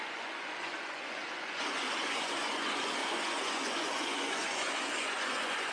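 Steady machinery noise, a rushing sound with no clear pitch, that grows louder about one and a half seconds in and drops back just before the end.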